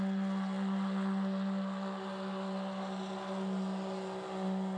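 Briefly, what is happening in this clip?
Modified diesel pickup engines running at high revs under load while pulling a sled.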